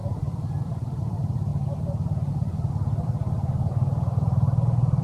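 A motor vehicle engine running steadily, getting louder over the last second or two.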